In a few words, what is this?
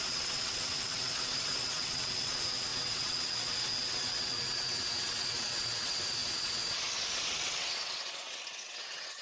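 angle grinder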